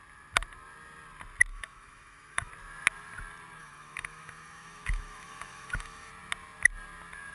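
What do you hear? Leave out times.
Snowmobile engine running along a trail, its pitch rising and falling with the throttle.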